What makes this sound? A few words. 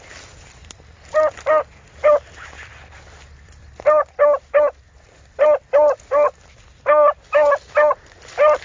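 dog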